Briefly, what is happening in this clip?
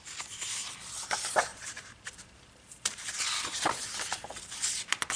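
Sheets of a 6x8 patterned paper pad being flipped and slid over one another: rustling paper with many short flicks and taps as each sheet is turned.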